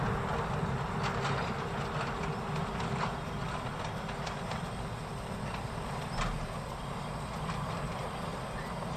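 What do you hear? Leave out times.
A 12-inch gauge 0-4-2 tank steam locomotive running along the track, a steady rumble and hiss.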